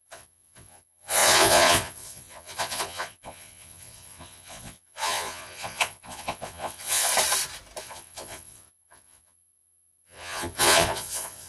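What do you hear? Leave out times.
Sheets of white cardstock being cut and handled: several separate bursts of scraping and rustling.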